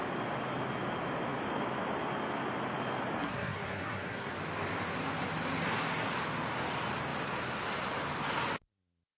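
Steady outdoor noise of wind on the camcorder microphone with distant traffic. It grows brighter about three and a half seconds in and cuts off suddenly about eight and a half seconds in.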